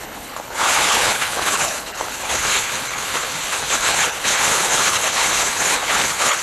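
Thin plastic bag rustling and crinkling as a caught fish is put into it by hand, starting about half a second in after a single faint click.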